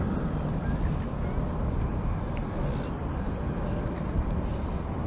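Steady low outdoor rumble with a few faint small clicks.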